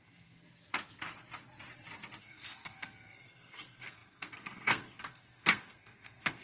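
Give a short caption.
Plastic clicks and knocks as a Nissan Navara's chrome front grille is handled and pressed onto its clips. The clicks come irregularly.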